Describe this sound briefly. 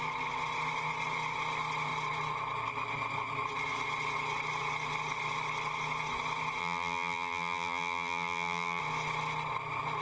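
Motorcycle engine running at steady revs while riding, over a constant rushing noise, with no change in throttle.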